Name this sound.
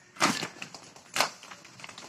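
plastic bag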